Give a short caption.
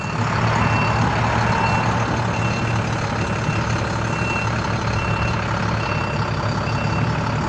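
International DT466 inline-six turbo diesel running steadily.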